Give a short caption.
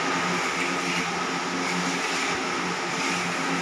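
Electric pedestal fan running: a steady whir with a low motor hum underneath.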